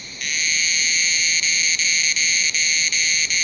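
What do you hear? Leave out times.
Tanna evening cicada singing, an unidentified species that may be Tanna karenkonis.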